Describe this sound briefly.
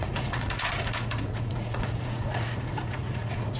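German shepherd crunching dry kibble from a bowl, heard as irregular clicks and crackles.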